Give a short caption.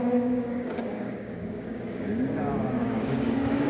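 Race cars passing one after another on the circuit, their engine notes rising and falling as each goes by.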